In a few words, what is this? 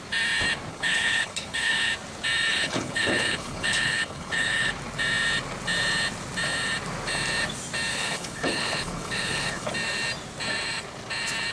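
reversing alarm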